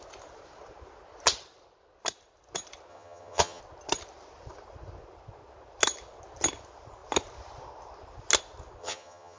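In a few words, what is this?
hatchet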